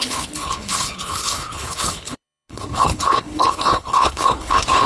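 Stone roller worked back and forth on a flat grinding stone (shil-pata), crunching and scraping as it grinds dried fish and then green leaves into paste. A short silent break comes about two and a half seconds in, after which the strokes are louder and regular, about three a second.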